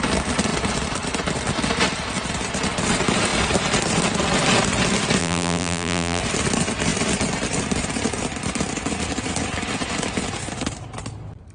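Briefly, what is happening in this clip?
A handheld firework spraying a fountain of sparks: a steady rushing hiss full of crackles.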